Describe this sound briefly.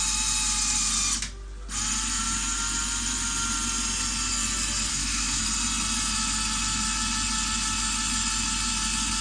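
LEGO Technic electric motors driving the steering gear train of a multi-axle model carrier: a steady whine with gear chatter.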